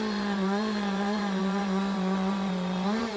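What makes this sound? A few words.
chainsaw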